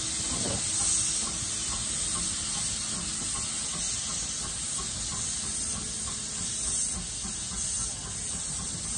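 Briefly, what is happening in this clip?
Steady hiss of steam from a standing Baldwin 10-12-D narrow gauge steam locomotive.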